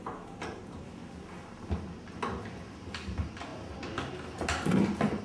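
Scattered light clicks and rustles of a metal-and-leather leg brace and its straps being handled, with a louder clatter about four and a half seconds in.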